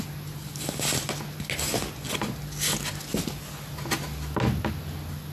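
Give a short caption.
Hands scooping and packing kinetic sand into a small plastic mould: soft scrapes and scattered light taps and knocks.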